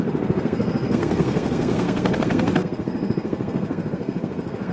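Helicopter rotor chopping steadily in flight as the helicopter climbs. A high hiss rides over it for a second or two, starting about a second in.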